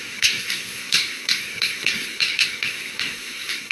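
Chalk clicking and tapping on a chalkboard as words are written: about ten short, sharp clicks at an uneven pace.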